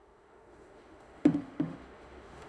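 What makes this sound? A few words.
trunk lid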